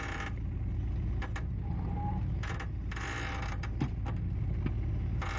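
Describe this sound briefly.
JCB digger working a bucket over a trolley load of broken stone: its diesel engine runs steadily underneath three spells of loud hissing, rattling noise from the bucket, hydraulics and stone, with scattered clicks.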